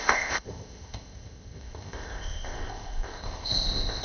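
Table tennis rally: a celluloid-type ball struck by rubber-faced bats and bouncing on the table, with a hard hit near the end.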